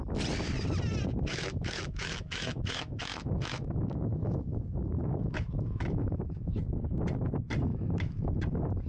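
Cordless impact driver driving screws to fasten a new wooden hull plank: one run of just under a second, then about seven short bursts in quick succession. After that come light knocks and clicks as someone climbs down a ladder, with wind on the microphone.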